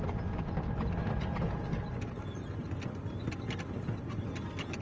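Potato planter running: a steady low mechanical rumble with a quick, irregular clicking and clattering from its feed belts and the seed potatoes moving along them.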